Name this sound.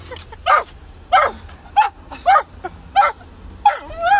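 dog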